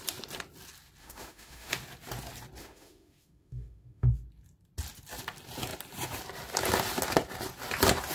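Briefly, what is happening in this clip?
Paper mailer envelope being torn open and crinkled by hand, with rustling stretches and a lighter's cardboard box being handled. Several sharp clicks or knocks fall among the rustling.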